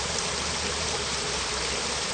Soundscapes > Urban
20251024 ParcCanBatllo Nature Water Nice Relaxing
Urban Ambience Recording in collab with EMAV Audiovisual School, Barcelona, November 2026. Using a Zoom H-1 Recorder.
Nature, Nice, Relaxing, Water